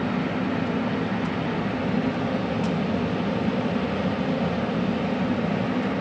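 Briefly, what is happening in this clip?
MIG-MAG 350N welder's wire feeder running steadily, its drive motor inching welding wire through the torch cable toward the contact tip, together with the welder's steady machine hum.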